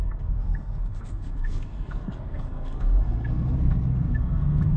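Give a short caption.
Cabin sound of a Genesis G70 Shooting Brake driving through town: low rumble of the 2.0-litre turbo four-cylinder and tyres, with a light, evenly spaced ticking.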